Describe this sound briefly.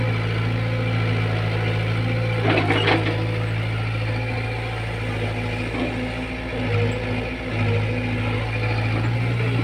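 Caterpillar E70B mini excavator's diesel engine running steadily as the machine digs.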